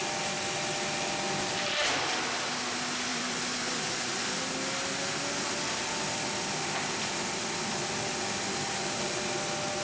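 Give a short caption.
Hammer mill running steadily as it grinds strips of furniture-board waste fed into its hopper: a loud, even whirring rush with a few steady hums in it. It crunches more loudly now and then as pieces are fed in and shattered.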